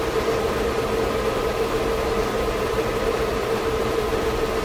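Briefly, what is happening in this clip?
Steady electrical hum with a constant mid-pitched tone and some fainter higher ones over a low hiss, unchanged throughout.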